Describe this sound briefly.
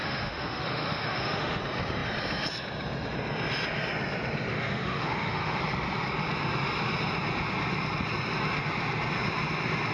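Aérospatiale AS-330 Puma helicopter's twin turboshaft engines and rotor running, with a steady high turbine whine over the rotor noise.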